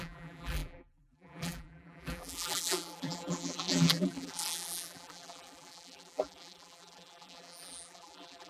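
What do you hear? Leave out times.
Water pouring from a plastic watering can onto compost in seedling trays and root-trainer pots, watering in freshly sown runner beans.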